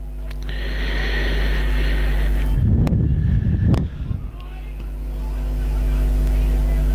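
A steady low hum with evenly spaced overtones. A rumbling burst with two sharp knocks comes about two and a half seconds in, and the level swells again after it.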